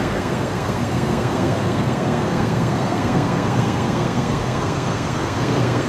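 Yellow Line monorail train running with a steady rumble, and a faint whine rising slowly in pitch from about two seconds in.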